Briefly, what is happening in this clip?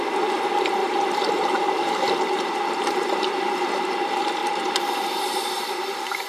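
Steady hum of the plant's running pumps heard through the water by an underwater microphone.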